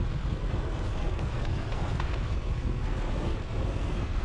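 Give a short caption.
Wind buffeting the microphone of a camera carried on a moving bicycle: a steady low rumble with no breaks.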